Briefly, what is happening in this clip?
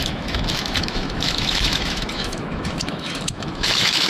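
Aluminium foil crinkling and rustling in irregular bursts as it is handled and peeled open from around a whole smoked trout.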